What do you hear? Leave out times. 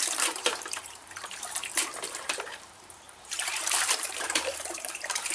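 Water gushing and splashing in two long spells.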